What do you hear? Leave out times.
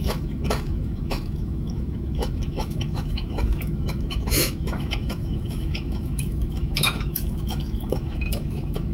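A person chewing a mouthful of food with soft, scattered wet mouth clicks, over a steady low hum.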